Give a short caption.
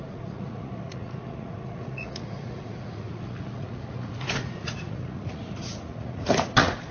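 Snack vending machine dispensing a bag of Cheetos.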